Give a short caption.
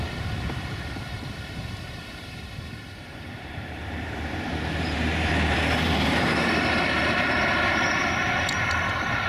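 Steady drone of an approaching 060-DA (LDE2100) Sulzer-engined diesel-electric locomotive hauling a freight train.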